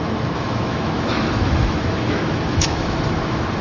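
Steady background noise of a lecture hall recording, an even hiss over a low hum, with a short faint tick about three seconds in.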